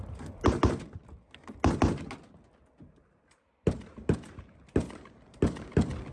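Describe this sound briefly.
A string of gunshots fired in quick groups with short pauses between them, as a shooter works through a stage of steel targets.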